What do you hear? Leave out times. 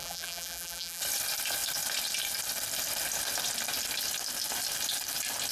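Bone-in rib meat deep-frying in hot oil.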